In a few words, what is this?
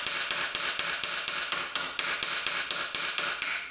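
hammer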